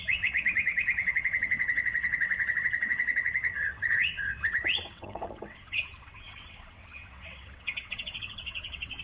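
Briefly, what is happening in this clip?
White-rumped shama singing in rapid-fire 'tembakan' bursts.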